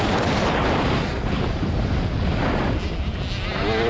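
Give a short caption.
Engine of a 65cc two-stroke motocross bike revving hard, its pitch rising and falling again and again as the rider accelerates, shifts and backs off along the dirt track. It is heard close up from a camera mounted on the bike.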